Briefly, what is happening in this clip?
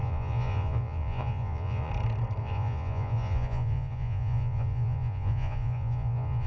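Steady low wind rumble and road vibration picked up by a handlebar-mounted camera on a moving bicycle, the air rushing past the microphone as the bike rolls along a paved path.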